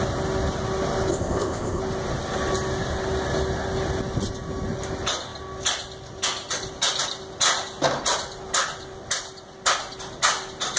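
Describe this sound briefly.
A machine runs steadily with a low rumble and a steady hum.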